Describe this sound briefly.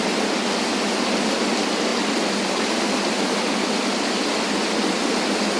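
Small river waterfall cascading over rocks into a pool: a steady, unbroken rush of water with no deep rumble.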